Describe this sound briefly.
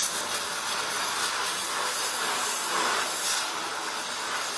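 Donmet 132A micro gas-welding torch flame hissing steadily while welding a steel pipe.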